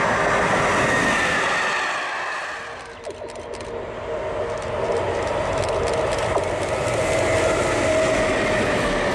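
Electric freight trains passing at speed: the rush and rumble of the locomotive and wagons on the rails. About three seconds in the sound dips and gives way to a second train, an electric locomotive hauling container wagons, with a steady hum over the running noise.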